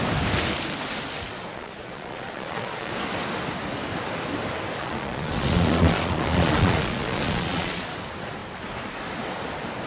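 Sea waves breaking on a rocky shore: a steady wash of surf with two louder breakers, one at the start and another about five seconds in.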